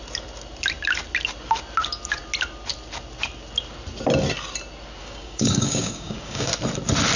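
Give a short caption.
A glass bowl and a stainless steel mesh colander knocking and clinking against each other as wet chopped vegetables are tipped out to drain, with a few sharp knocks.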